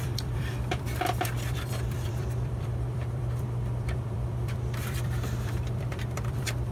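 Light clicks and metallic clinks of hands working at the drive bay inside an open computer tower, with two sharper clinks about a second in, over a steady low hum.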